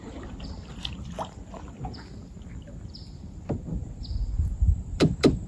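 Small paddle boat on the water: a few knocks against the hull, two close together about five seconds in, over low water noise. A bird repeats a short falling call about once a second.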